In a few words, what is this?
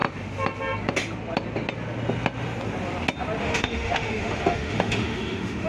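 cleaver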